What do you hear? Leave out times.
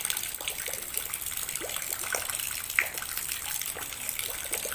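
A steady stream of rainwater pouring into a plastic tub of water, splashing continuously.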